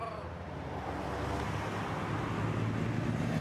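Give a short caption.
A car engine revving up.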